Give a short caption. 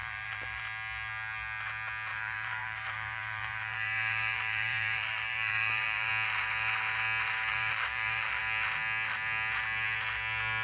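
Cordless rechargeable beard trimmer buzzing steadily as it cuts beard stubble on the chin and jaw, its sound shifting as the blade moves over the hair.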